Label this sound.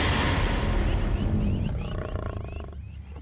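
animal roar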